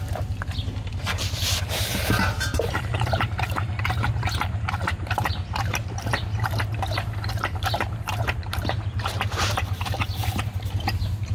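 A dog eating fast, chewing and gulping soft chunks of possum-meat dog roll from a stainless steel bowl and then drinking from a plastic bucket: a quick, irregular run of wet mouth clicks, several a second, over a steady low hum.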